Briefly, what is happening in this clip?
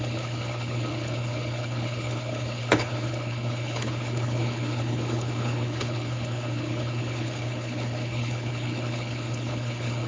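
Metal lathe running steadily with a low motor hum during single-point threading of a 1-inch, 8-threads-per-inch thread.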